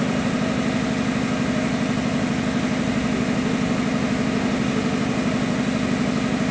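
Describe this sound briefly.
3 MW condensing steam turbine running steadily with no load on a test bed.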